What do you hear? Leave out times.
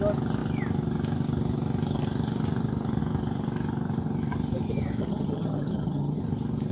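A steady engine hum with no change in pitch or level, under faint background voices of people talking.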